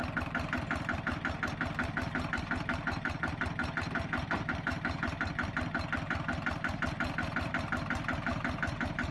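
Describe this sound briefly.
A diesel engine idling steadily with a fast, even pulse.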